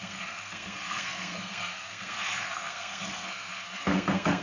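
Cubed potatoes with cumin seeds sizzling steadily as they fry in oil in a pot and are stirred with a wooden spoon, at the stage of frying them with the spices. A few louder scrapes come near the end.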